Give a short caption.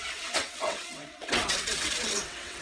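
Small Holy Stone toy drone crashing indoors.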